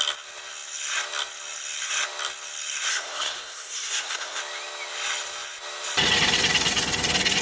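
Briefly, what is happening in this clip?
Bowl gouge cutting into a spinning juniper bowl blank on a wood lathe.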